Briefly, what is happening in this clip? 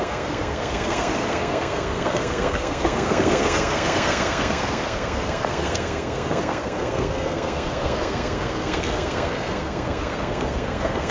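Waves washing against the rocks and a boat's hull, with steady wind on the microphone and a few short, sharp hits.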